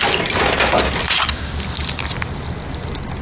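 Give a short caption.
Clicking and rattling of a puppet rig of metal rods as the seated dummies' arms are jerked about.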